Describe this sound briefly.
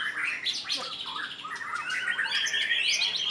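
Several caged white-rumped shamas (murai batu) singing at once: a dense tangle of overlapping whistles, chirps and quick clicking notes.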